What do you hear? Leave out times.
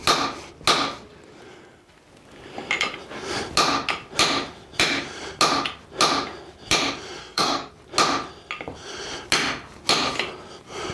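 Hand hammer striking a handled hot-cut chisel that is cutting straight down into a hot steel bar on the anvil, splitting the bar.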